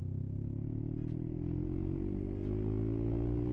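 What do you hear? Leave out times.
Yamaha Scorpio 225 single-cylinder four-stroke engine running through a cheap aftermarket Purbalingga-made exhaust, heard from the saddle while riding.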